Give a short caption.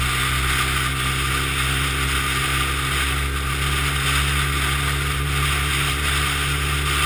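Honda CBR1100XX Blackbird's inline-four engine pulling as the motorcycle accelerates, its pitch slowly rising.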